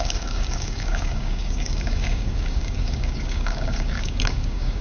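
Water poured from a small jug into a saucepan of rice and chopped tomatoes: a steady trickling splash that stops about four and a half seconds in.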